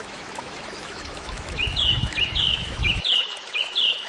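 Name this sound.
stream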